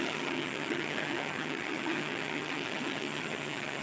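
Running water of a stream, a steady rushing without breaks.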